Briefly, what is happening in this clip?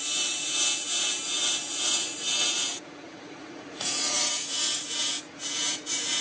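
AC TIG welding arc on aluminum, buzzing faintly.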